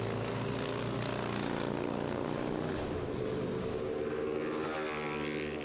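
Porsche 911 flat-six accelerating hard past, its engine note climbing in pitch over a couple of seconds, then falling away near the end as the car moves off.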